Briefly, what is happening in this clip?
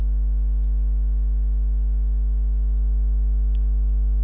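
Steady electrical mains hum in the recording: a loud, unchanging low hum with a stack of fainter steady tones above it.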